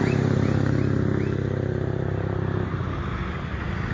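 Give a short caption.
Heavy trucks' engines running and revving up and down through the gears as they pass.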